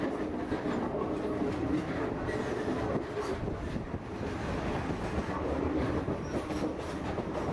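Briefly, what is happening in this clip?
Passenger train carriage in motion, heard from inside by an open doorway: a steady loud rumble of the running train, with the wheels clicking and clattering over the rail joints.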